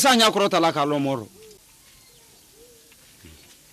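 A voice speaks loudly for about a second and a half. Then, in the quiet, come a few faint, low bird calls.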